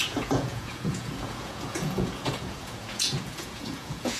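A person chewing a mouthful of taco, a string of irregular short clicks and smacks from the mouth.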